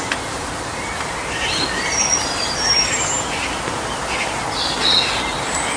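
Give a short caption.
Several birds chirping in short, scattered calls over a steady outdoor background hiss.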